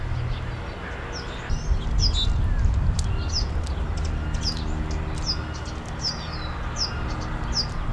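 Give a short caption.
Small birds chirping: many short, high calls repeating throughout.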